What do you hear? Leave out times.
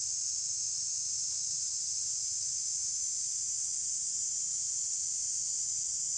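Steady, high-pitched drone of insects, unchanging in level and pitch.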